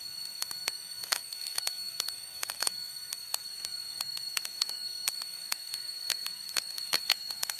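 Aircraft radio and intercom audio line between transmissions: a steady hiss with a high-pitched whine, broken by irregular crackling clicks several times a second.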